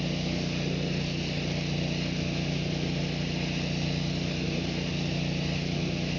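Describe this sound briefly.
Pressure washer running steadily, a constant engine drone with a hiss of water spray over it while a truck wheel is rinsed.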